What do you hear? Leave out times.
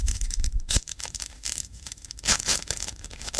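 A foil Yu-Gi-Oh! booster pack wrapper being torn open by hand and crinkled.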